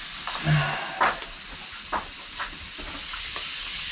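Dry chlorine being poured from a bag into a well casing to shock-sanitize the well: a steady hiss of granules running in, with one sharp click about a second in and a few faint ticks.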